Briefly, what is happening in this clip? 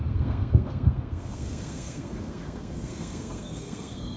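Passenger train running: a low rumble with clacks of the wheels over the rail joints.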